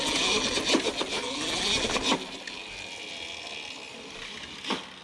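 Cake electric dirt bike riding up stone steps: a motor whine rising in pitch as it pulls, with sharp knocks as the wheels hit the steps, the loudest about a half and two seconds in. It then runs on more quietly, with one more knock near the end.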